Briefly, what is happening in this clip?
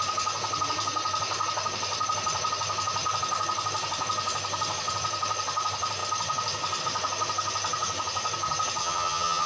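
Steady hum and hiss of a running machine, unbroken.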